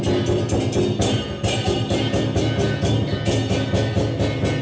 大仁街, Tamsui District, New Taipei City - Gongs and drums
Gongs and drums, Firecrackers
Zoom H2n MS+XY
New Taipei City, Taiwan, 28 February 2016